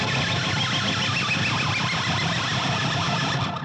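Pick scrape on an electric guitar: the edge of the pick is rubbed along the G and B strings on the bridge pickup, through a very wet echo with multiple slow repeats. It starts abruptly, holds steady, then dies away in echo near the end.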